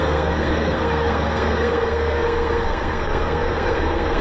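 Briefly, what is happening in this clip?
Kubota M6040SU tractor's diesel engine running steadily under load while it pulls a disc plough through the soil.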